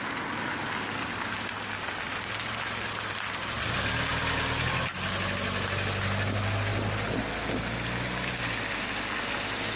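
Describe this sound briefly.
Diesel locomotive approaching.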